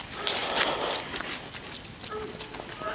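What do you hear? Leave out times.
Footsteps crunching through dry fallen leaves on grass and dirt at a steady walking pace.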